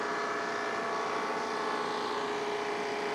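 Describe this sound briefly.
Inficon refrigerant recovery machine running steadily with a motor hum, purging its hoses of R-134a after recovering the refrigerant from the car's A/C system.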